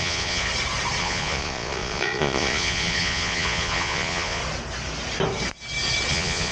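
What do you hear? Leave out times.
Steady, loud noise of a commercial dish room at work, running machinery and water, with a few scattered knocks of dishes.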